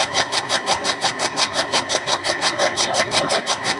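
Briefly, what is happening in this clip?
A motor-driven toka chaff cutter chopping green fodder.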